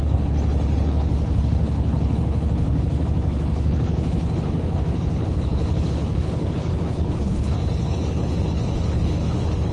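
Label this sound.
bus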